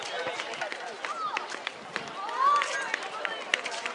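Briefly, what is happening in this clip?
Voices calling and shouting across a soccer field during play.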